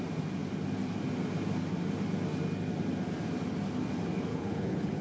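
Motor yacht under way: its engines run with a steady low drone, mixed with wind rushing past.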